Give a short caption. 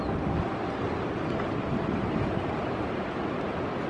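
Ocean waves breaking, a steady rushing wash of surf.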